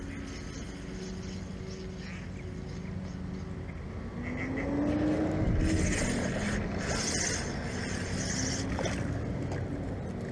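A motor engine running steadily, its pitch rising and then falling about four and a half to five and a half seconds in, where it is loudest.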